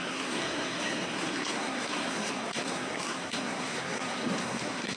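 A child quietly chewing a mouthful of pasta, with a few light clicks scattered through.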